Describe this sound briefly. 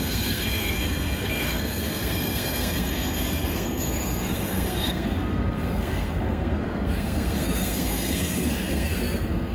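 CSX freight train of intermodal and autorack cars rolling steadily past, with the noise of wheels on rail. Short high-pitched wheel squeals come and go throughout.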